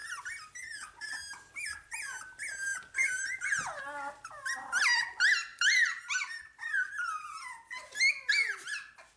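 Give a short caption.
Young Finnish Lapphund puppies crying.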